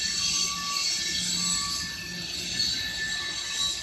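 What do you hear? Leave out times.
A train of covered hopper cars rolling past, steel wheels squealing on the curving rail in on-and-off high tones over a steady rumble.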